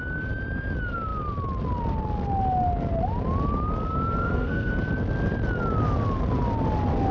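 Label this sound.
siren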